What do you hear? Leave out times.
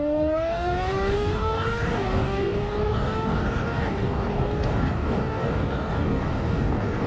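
Suzuki GSX-R1000 inline-four engine being ridden hard through the gears.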